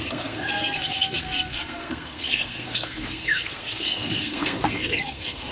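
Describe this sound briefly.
Many caged birds chirping and calling, with short high chirps overlapping throughout and a few lower, drawn-out calls that slide in pitch.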